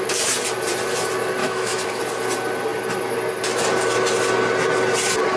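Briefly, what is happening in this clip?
Spaghetti cooking in cream sauce in a frying pan on a cooktop, over a steady appliance hum, with wooden chopsticks stirring and tapping the noodles.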